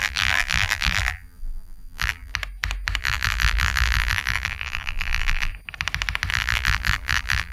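Stock Royal Kludge RK M87 mechanical keyboard being typed on fast: rapid runs of keystroke clicks, with a short pause about a second in.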